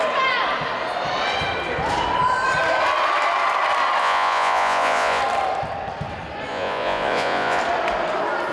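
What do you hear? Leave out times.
Live sound of an indoor basketball game: the ball bouncing on the gym floor amid overlapping shouts and cries from players and spectators.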